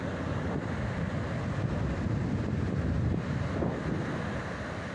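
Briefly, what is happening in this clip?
Ocean surf breaking and washing through shallow water, a steady rushing hiss, with wind buffeting the microphone.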